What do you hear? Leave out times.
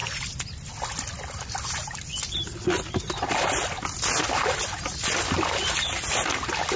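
Splashing and sloshing in shallow muddy water as fish are grabbed by hand from the mud and flap about. The splashing comes in irregular spells with quieter gaps, with a few sharp knocks among them.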